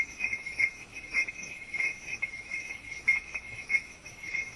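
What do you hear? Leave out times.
Pieces of selenite crystal handled, tapped and rubbed together close up, making many small irregular clicks and scrapes. A continuous high-pitched tone runs under them throughout.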